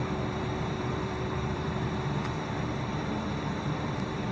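Steady low drone of a ship's engines and deck machinery, with a constant hum held on one pitch.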